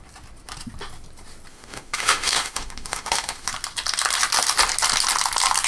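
A few light clicks of trading cards being handled. Then, about two seconds in, the foil wrapper of a Bowman Chrome baseball card pack starts crinkling densely as it is handled and torn open.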